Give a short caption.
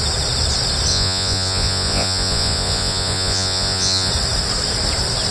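Steady high-pitched chorus of insects over a faint low background rumble.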